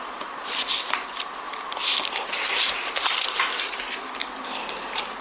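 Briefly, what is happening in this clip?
Folded paper 3D origami units rustling and crackling as fingers handle them and push them into the model, in irregular clusters of short, crisp ticks.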